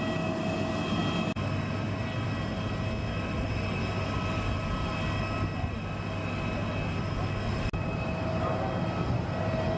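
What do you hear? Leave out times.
Steady whine and roar of a parked Airbus A320's turbine, most likely its auxiliary power unit running while passengers disembark, with several high whining tones held unchanged throughout.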